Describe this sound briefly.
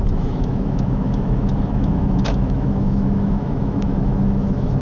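Steady road and engine noise inside a moving car's cabin: a low hum.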